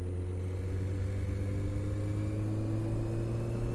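Honda CBR600 sportbike's inline-four engine running steadily under way, its pitch rising slowly and evenly as the bike gains a little speed.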